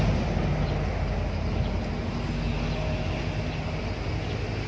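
A steady, low hum like a distant motor engine, easing off a little after the first second, over an even outdoor hiss.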